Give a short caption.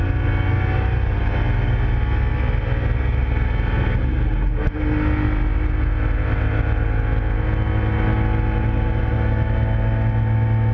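Nissan Skyline GT-R (KPGC10) S20 twin-cam straight-six under hard acceleration, heard from inside the cabin on a racing lap. It is loud, and its pitch climbs through long pulls.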